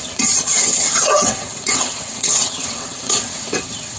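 Wooden spatula stirring chicken pieces in thick masala gravy in a hot kadai, the curry sizzling, with several sharp scrapes of the spatula against the pan.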